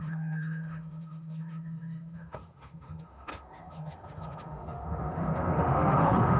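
A toothbrush scrubbing a small circuit board from a Brother DCP-T700W printer to clean it, giving a soft scratching with light clicks. A louder rushing noise swells up near the end.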